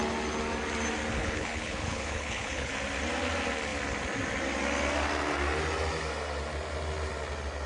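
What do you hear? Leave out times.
Rotors of a large agricultural spraying drone running loud, a deep hum with a whine that rises and falls as the rotor speed changes during take-off and flight.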